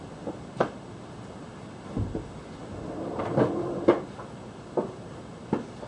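A handful of separate knocks and clunks of parts or tools being handled, the sharpest about half a second in and about three and a half seconds in, with a busier rattling stretch just before the second one.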